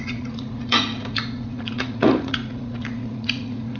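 Metal fork clinking against a glass plate during a meal: a few sharp clicks, the loudest about a second in and just past two seconds, with softer eating sounds between them over a steady low hum.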